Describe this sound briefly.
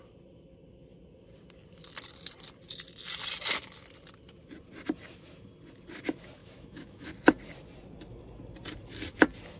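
Chef's knife cutting an onion on a plastic cutting board: scattered sharp knocks of the blade against the board, with a few bursts of rustling and scraping in between.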